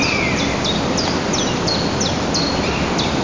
Steinbachtal, entering the dell, WLD
entering the dell of the brook Steinbach, WLD, world listening day
Germany